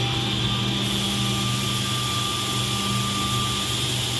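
Automatic edge banding machine running, a steady mechanical hum with a constant hiss.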